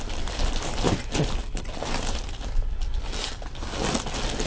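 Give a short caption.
Clear plastic bag around a jersey crinkling and rustling as it is handled and turned over in a cardboard box, with scattered small crackles.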